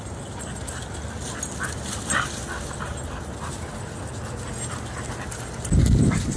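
Dogs panting as a pack plays, with a short higher sound about two seconds in. Near the end comes a loud low rumble lasting under a second.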